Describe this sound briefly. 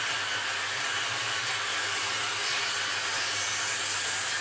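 Cheap table saw ripping a long black locust plank: the motor and blade run with a steady whine, and the pitch sags and recovers a few times as the cut loads the blade.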